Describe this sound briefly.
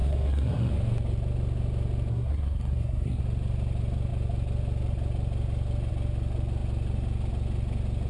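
Exhaust note of a 90 Series Toyota Prado's 3.0 L 1KZ-TE turbo-diesel four-cylinder through a 3-inch aftermarket exhaust, heard close to the tailpipe while the vehicle moves slowly.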